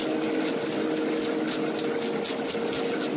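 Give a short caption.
Sulcata tortoise biting into romaine lettuce.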